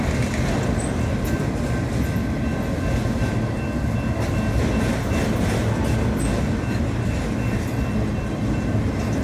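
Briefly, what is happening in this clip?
Freight train of autorack cars rolling past close by: a steady rumble of steel wheels on rail, with scattered sharp clacks from the wheels at rail joints.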